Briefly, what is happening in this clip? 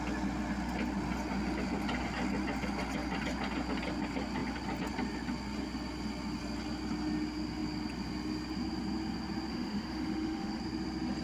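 Komatsu PC78US mini excavator's diesel engine running steadily while it digs, its pitch wavering slightly as the hydraulics work. Scattered short knocks and clanks from the bucket working through soil and stones.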